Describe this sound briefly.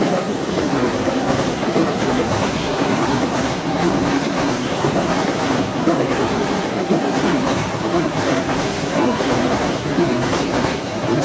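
JR East E657-series electric limited-express trains running through on the elevated line: a loud, continuous rolling of wheels on rail with a fast, even clickety-clack over the rail joints.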